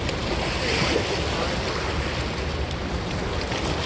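Steady wind rumbling on the microphone over river water washing against the rocky bank.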